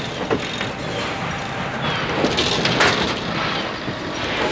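Steady rumble of a cattle lorry, with several sharp knocks on its metal trailer, the loudest about three seconds in.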